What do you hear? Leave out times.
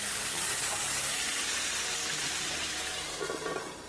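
White wine poured into a hot frying pan of sea bass, hissing and sizzling loudly as it boils off.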